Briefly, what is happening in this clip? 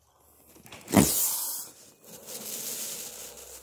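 Handling noise.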